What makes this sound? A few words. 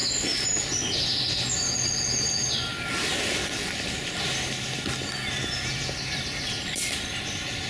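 songbird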